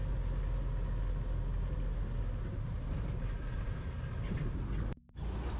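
Steady low rumble of a moving motor vehicle heard from inside the cabin: engine and road noise. It drops out for a moment near the end.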